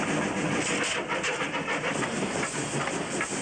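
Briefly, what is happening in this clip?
Steam locomotive running along the line, heard from on board: a steady running noise with the clickety-clack of the wheels over rail joints.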